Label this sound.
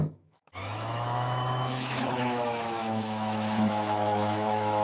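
belt sander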